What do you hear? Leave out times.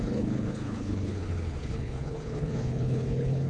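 Cars driving through an intersection: engine sound of vehicles pulling away.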